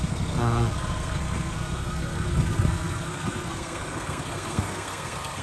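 1995 Suzuki Jimny Sierra's 1.3-litre eight-valve engine idling steadily, with a brief voice about half a second in.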